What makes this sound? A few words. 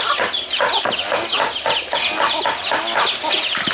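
chicken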